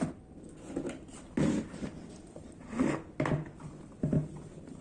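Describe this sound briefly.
Maida flour being sifted through a plastic-rimmed mesh sieve over a plastic tub. Irregular knocks and taps of the sieve come with short rustling scrapes as the flour is worked through the mesh.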